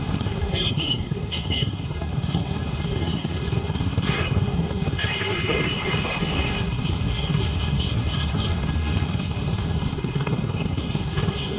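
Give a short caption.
Steady rumble of motor traffic with vehicle horns honking.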